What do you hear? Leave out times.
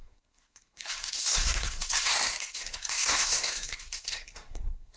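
Foil wrappers of 2021 Topps Series 1 baseball card packs being torn open and crinkled by hand, in repeated bursts with short pauses between, as cards are pulled out and stacked.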